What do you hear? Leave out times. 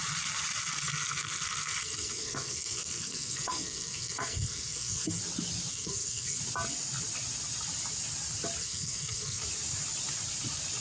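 Sliced rattan shoot sizzling in a small wok over a wood fire while it is stirred with a wooden spatula, with light taps and ticks from the spatula and fire.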